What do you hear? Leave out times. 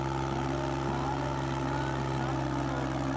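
Two tractors' diesel engines held at full throttle, pulling against each other in a tug-of-war hard enough to lift the blue tractor's front wheels and send black smoke from its exhaust.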